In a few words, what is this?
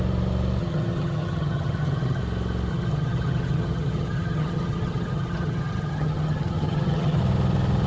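motorcycle engine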